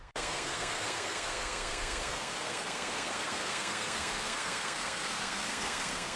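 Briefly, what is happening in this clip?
A faint low rumble of wind.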